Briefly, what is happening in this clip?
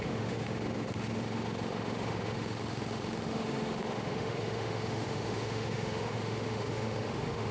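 A small engine, typical of a groundskeeping mower, running steadily throughout.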